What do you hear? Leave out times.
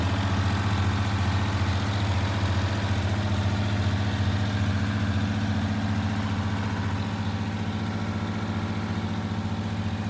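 Detroit Diesel engine of a GMC bus idling steadily, heard close up at the open engine compartment.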